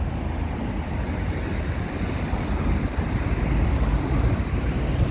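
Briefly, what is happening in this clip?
Road traffic going by.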